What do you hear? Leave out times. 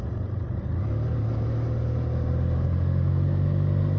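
BMW F800R's 798 cc parallel-twin engine running under way, its pitch slowly rising and falling.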